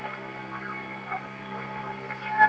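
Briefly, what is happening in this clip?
Steady low drone of a small boat's motor under way, heard faintly through a narrow, muffled live-stream sound.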